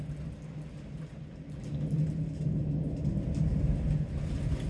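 Thunderstorm ambience: a steady low rumble with a noisy wash, growing louder about two seconds in.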